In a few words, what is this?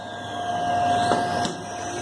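electric motor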